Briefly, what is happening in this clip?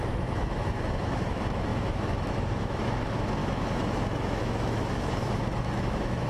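Single-cylinder four-stroke racing kart engine running at speed, heard from on board the kart: a continuous loud drone whose pitch rises and falls a little with the throttle through the corners.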